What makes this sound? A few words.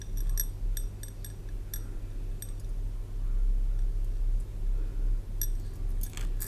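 beads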